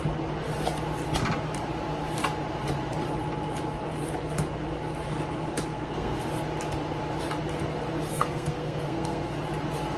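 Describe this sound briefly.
Pokémon trading cards being handled and laid down on a table: scattered soft clicks and taps at irregular intervals over a steady background hum.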